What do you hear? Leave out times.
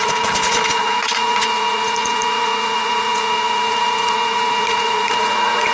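Scattered light clicks and knocks of painted cast-iron Craftsman 3 1/2" bench vise parts being handled and fitted together, some in quick clusters, over a steady background hum.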